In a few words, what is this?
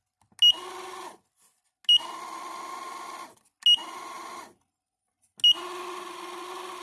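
autopilot motor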